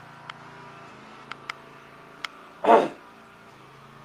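A dog barks once, short and loud, about three seconds in. A few faint clicks come before it over a steady low hum.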